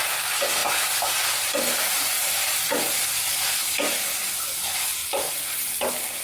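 Fried prawns and vegetables sizzling in hot oil and sauce in a non-stick kadai, stirred with a wooden spatula that scrapes the pan in short strokes about once a second.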